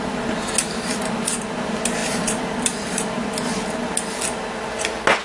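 Stainless steel julienne peeler being stroked quickly down a green vegetable, each pass ending in a sharp metallic click, about two a second, over a faint steady hum. Near the end the peeler is set down on a plastic cutting board with a louder clack.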